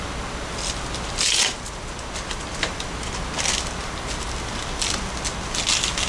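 Crisp sheets of dried nori crackling and rustling in the hands as they are wrapped around rice balls. It comes in a few short bursts, the loudest about one and a half seconds in.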